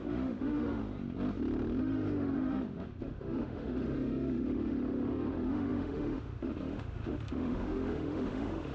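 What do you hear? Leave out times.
Off-road dirt bike engine being ridden hard.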